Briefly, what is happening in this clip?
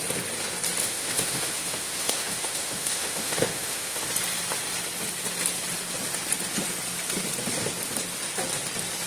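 Steady rain falling on the leaves of a broadleaf forest canopy: an even hiss full of scattered drips and patters.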